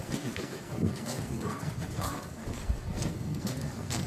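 Footsteps of a group of people walking on a paved road: irregular, overlapping steps, with low voices mixed in.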